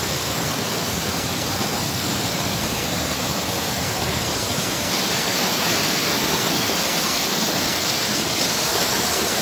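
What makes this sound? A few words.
waterfall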